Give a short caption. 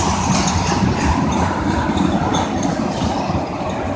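Freight train cars rolling past close at speed: a loud steady rumble of wheels on rails with clatter and clanking, and some metallic wheel squeal.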